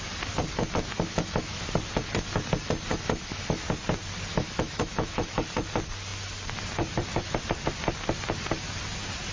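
Hammer knocking repeatedly on a hard surface, several quick strikes a second, with a short break about five and a half seconds in.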